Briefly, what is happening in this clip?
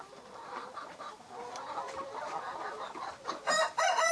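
A flock of hens clucking quietly as they feed.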